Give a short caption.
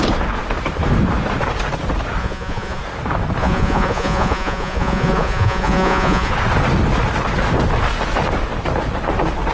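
Salsa Bear Grease fat bike ridden fast over a snowy trail: a steady low rumble of wind buffeting the microphone and the wide tyres rolling over snow, broken by frequent knocks and rattles as the bike hits bumps.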